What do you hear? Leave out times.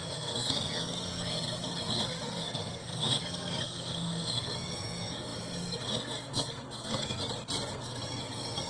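AxiDraw MiniKit pen plotter's stepper motors whining as the pen carriage draws curved strokes, the pitch rising and falling in arcs with each stroke. A few short clicks are heard along the way.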